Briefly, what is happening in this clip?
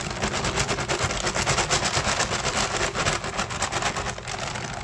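Paper bag of agricultural lime rustling and crinkling as the lime is shaken out into plastic buckets.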